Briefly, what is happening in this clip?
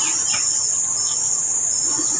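Steady high-pitched drone of insects in tropical forest, with faint scattered bird chirps over it.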